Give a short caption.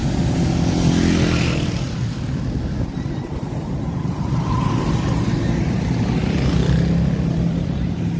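A motor vehicle's engine running steadily as it drives along a road.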